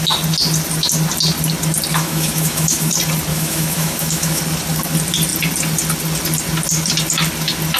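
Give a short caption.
Battered chicken pieces deep-frying in hot oil in a wok: irregular sizzling and sharp popping crackles, over a steady low hum.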